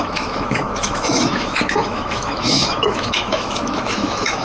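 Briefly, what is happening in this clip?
A person chewing food close to the microphone, with irregular wet mouth clicks and smacks, over a steady faint background hum.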